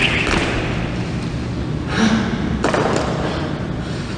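Last landings of a person's feet from jumping jacks in the first half second, then a heavy breath out from the tired athlete and a single sharp knock just before three seconds in.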